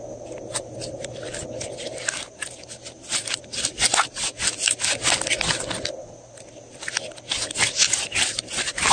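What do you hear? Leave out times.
Glossy slime being squeezed and stretched by hand, giving rapid crackling and popping clicks in several bursts as the air pockets in it break.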